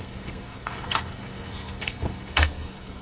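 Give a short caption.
A person chewing and crunching kimchi close to the microphone, with many small wet clicks.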